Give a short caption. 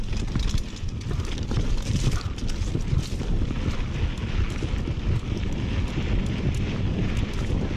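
Wind buffeting the action-camera microphone and mountain-bike tyres rolling fast over a dry dirt trail, with frequent clicks and rattles from the bike over bumps.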